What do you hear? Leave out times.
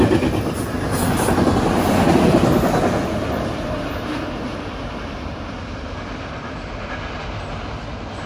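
CSX autorack freight train rolling past at about 53 mph, its steel wheels clattering over the rail joints.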